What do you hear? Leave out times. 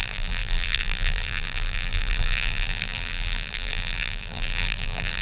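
Mountain bike descending a gravel trail at speed: wind buffeting the microphone over tyre noise on the gravel, with occasional sharp clicks and knocks from bumps.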